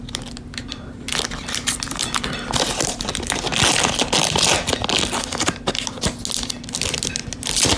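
Foil Pokémon booster pack wrapper crinkling and crackling as hands squeeze it and pull it open, loudest about three and a half to four and a half seconds in.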